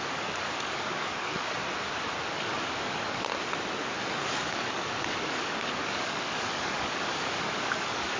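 A steady, even hiss, with a few light clicks and taps as a camp frying pan and utensils are handled. The sharpest click comes about three seconds in.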